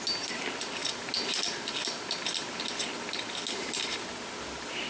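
Small metal clicks and clinks, irregular and a few a second, from a bolt, nut and collar being turned by hand as a homemade puller is threaded into the needle-valve seat of a Briggs & Stratton carburetor.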